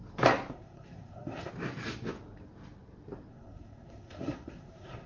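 Handling noise from a laptop being touched and moved on a table: a louder rub about half a second in, then scattered lighter rubs and taps.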